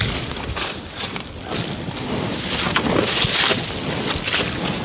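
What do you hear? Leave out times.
Footsteps through tall wet grass and dry brush: an irregular swishing and rustling of stalks underfoot.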